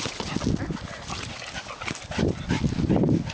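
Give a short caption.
A border collie vocalising in play while chasing a football, beginning after a short silence.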